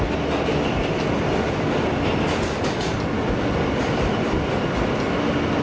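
Train running: a steady, loud noise from the rail car and its wheels on the track.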